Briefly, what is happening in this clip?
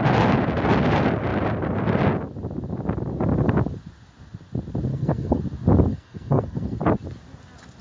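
Gusty wind buffeting the phone's microphone in irregular low rumbles.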